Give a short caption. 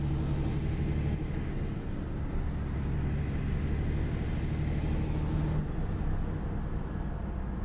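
Inside a LiAZ-6213.22 articulated city bus under way: the diesel engine's steady low drone with road and body noise, its pitch shifting a few times as the bus speeds up and slows.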